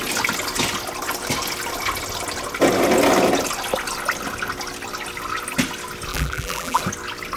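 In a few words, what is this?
coolant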